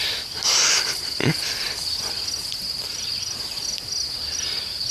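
Insects trilling steadily on one high, even pitch. A short rustle about a second in, then a brief knock.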